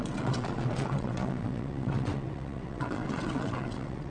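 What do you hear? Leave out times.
Autocar ACX garbage truck with a McNeilus rear-load body running, with frequent sharp metal bangs and clatter over the steady engine noise.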